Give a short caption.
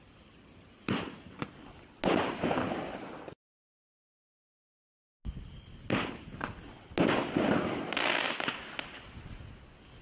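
Cosmic Fireworks Star Bombs, twin-shot 1.3G roman candles, firing.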